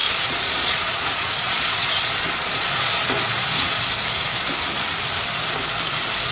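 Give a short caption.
Chopped onions and tomatoes sizzling in hot oil in a kadhai, stirred with a wooden spatula, the salted tomatoes softening as they fry.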